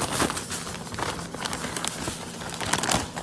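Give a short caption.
Plastic zipper storage bag crinkling and rustling as it is handled while being filled with ice and salt.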